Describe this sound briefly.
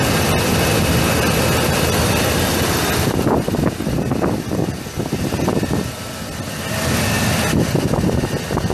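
1997 Ford F250's 7.5-liter gas V8 engine running, its sound growing louder and softer by turns.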